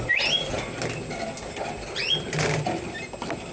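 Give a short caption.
Caged goldfinch singing.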